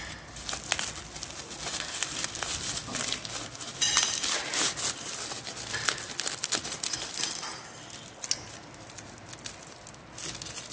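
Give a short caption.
Plastic packaging crinkling and tearing as a black plastic mailer bag and its taped wrapping are torn open and pulled apart by hand, with many sharp crackles.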